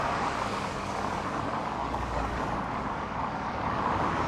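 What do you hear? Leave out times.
Road traffic with motorcycles and cars driving past in a convoy, engines and tyres making a steady rush.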